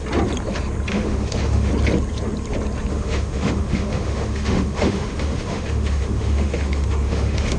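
Small aluminium jon boat moving across choppy lake water: irregular water slaps and splashes against the hull over a steady low motor hum.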